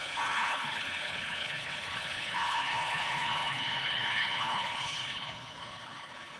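Diesel air horn from a model locomotive's DCC sound decoder, played through its small speaker: a short blast about half a second in, then a long blast from about two and a half to five seconds, over faint engine rumble. The sound fades out near the end.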